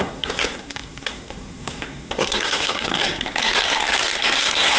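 Plastic wrapping crinkling as a bagged accessory is lifted out of a cardboard box and handled, starting about halfway through. There is one sharp click at the very start.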